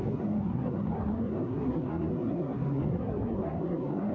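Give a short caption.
Jet aircraft engine noise: a steady low rumble with a faint drone underneath.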